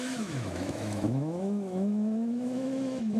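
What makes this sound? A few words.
rally car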